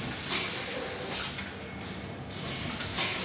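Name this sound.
packing machine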